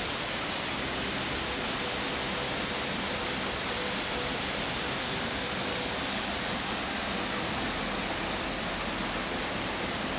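Waterfall on a mountain stream, close by: a loud, steady rush of falling water with no let-up.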